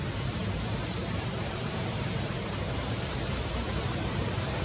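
Steady, even outdoor hiss with no distinct call, click or other event standing out.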